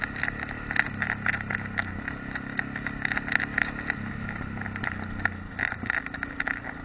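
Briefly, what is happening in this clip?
Yamaha XT660X single-cylinder four-stroke engine running at low, steady revs off-road, its pitch stepping a few times as the throttle changes. A dense rattle of sharp clicks rides over the engine.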